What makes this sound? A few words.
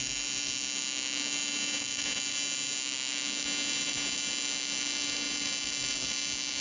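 TIG welder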